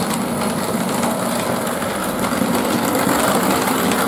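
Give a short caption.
Model railway trains running on the track: small electric locomotive motors humming and wheels rumbling with light clicks over the rail.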